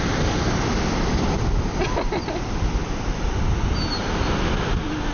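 Ocean surf breaking on a beach, with wind buffeting the microphone as a steady low rumble.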